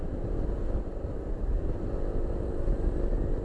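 Wind rush and road noise from a Yamaha NMAX scooter riding at highway speed. A steady hum joins about halfway through, and a faint whine rises then falls near the end.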